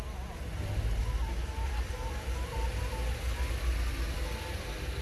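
Car being driven, heard from inside: a steady low rumble of engine and road noise that grows a little louder about a second in.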